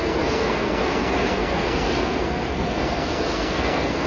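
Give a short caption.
R62 subway train running into the station along the platform, a steady loud rumble of wheels on rails with a faint motor whine, easing slowly as it goes.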